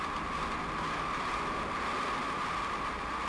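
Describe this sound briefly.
Steady, loud noise inside a car driving through a heavy downpour: rain and wet-road tyre noise, with the engine running underneath. The noise stays even, with no thunder clap standing out.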